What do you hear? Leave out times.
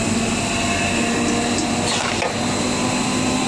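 Blow molding machine running in a factory.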